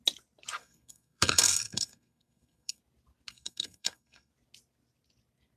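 Scattered soft clicks and a short rustling burst close to a phone's microphone, with a cluster of small clicks a couple of seconds later.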